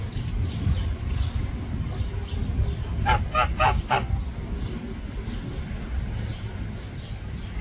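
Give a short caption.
Small birds chirp over and over in the background above a steady low rumble.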